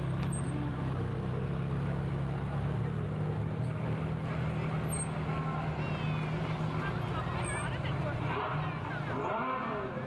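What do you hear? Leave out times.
Ferrari sports-car engines running at low speed as the cars crawl past one after another, a steady low rumble.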